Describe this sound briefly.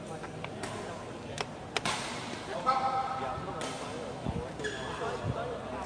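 Badminton rackets striking a shuttlecock in a rally.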